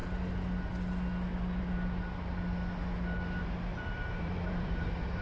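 A reversing alarm beeping about one and a half times a second, over a steady low engine hum and rumble from a heavy vehicle.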